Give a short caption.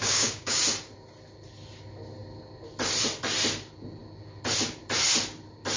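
Laurastar steam iron letting out short hissing blasts of steam, in quick runs of two to four with pauses between, over a low steady hum.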